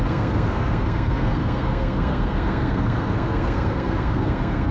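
Steady road and engine noise inside a moving car's cabin at highway speed.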